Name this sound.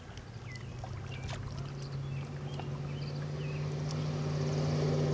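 vehicle engine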